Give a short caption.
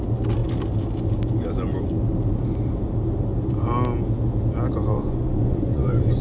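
A steady low rumble.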